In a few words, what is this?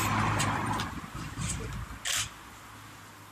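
RC car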